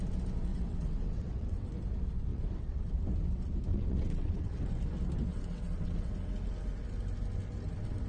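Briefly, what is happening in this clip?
A vehicle's engine running steadily with road noise, heard from inside the cab while driving along a dirt road.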